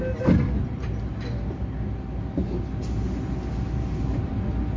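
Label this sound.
subway train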